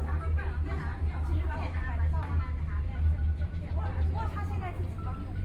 羅東林業文化園區, 羅東鎮信義里 - Tourist
in the Park, Birdsong sound, Tourist, Far from the construction site noise, Trains traveling through
Luodong Township, Yilan County, Taiwan